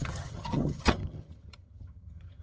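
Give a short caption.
Footsteps crunching through dry prairie grass and crusted snow, a run of crackling steps.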